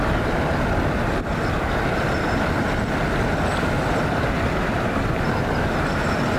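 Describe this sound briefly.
Freight train hauled by diesel locomotives passing close by: a steady, loud rumble of engines and rolling wheels.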